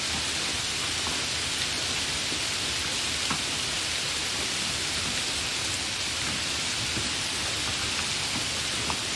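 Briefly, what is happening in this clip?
Heavy rain falling steadily: a dense, even hiss with scattered taps of individual drops.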